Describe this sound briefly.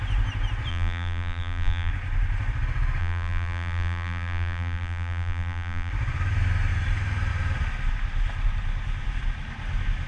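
Honda CB500X's parallel-twin engine running as the motorcycle is ridden, a steady low pulsing note that shifts in pitch a few times.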